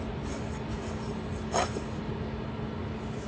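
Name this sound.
room tone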